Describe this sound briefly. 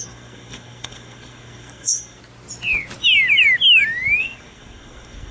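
Green-winged saltator (trinca-ferro) singing.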